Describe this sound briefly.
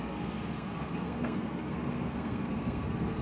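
Diesel engine of a JCB tracked excavator running steadily.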